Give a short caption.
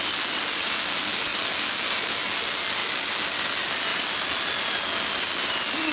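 Fireworks castle burning: a loud, continuous hiss of spark fountains and spinning fire wheels, with a thin whistle gliding slowly up and down in pitch.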